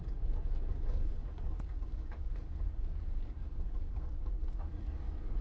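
In-cabin sound of a 2013 Land Rover Defender 90's 2.2-litre four-cylinder turbodiesel under way: a steady low engine drone mixed with road noise.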